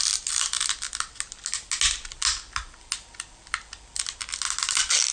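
Clear plastic CPU packaging tray being handled and prised open: a quick run of sharp plastic clicks and crackles, with a sharp snap about one and a half seconds in and a louder crackling stretch about four and a half seconds in.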